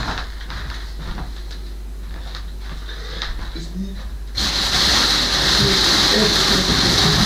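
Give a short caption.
Household things being handled around a wooden wardrobe.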